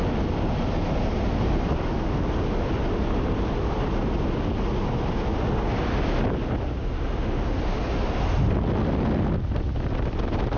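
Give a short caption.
Loud, steady wind and engine noise from a skydiving jump plane: the roar of the cabin.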